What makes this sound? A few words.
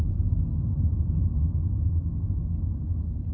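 car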